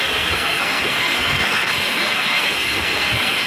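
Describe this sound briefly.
Stream water rushing steadily over rocks, an even wash of water noise.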